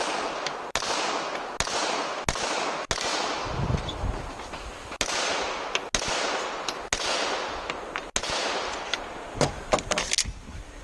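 Pistol gunshots from a Glock. There are five shots about two-thirds of a second apart, a short pause, then four more shots spaced about a second apart. A few quieter cracks follow near the end.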